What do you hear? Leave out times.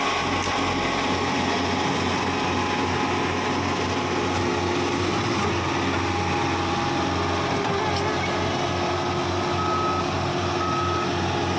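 Somero S-15R laser screed running steadily as it levels concrete, its engine and hydraulics holding several steady tones that change pitch as the load shifts.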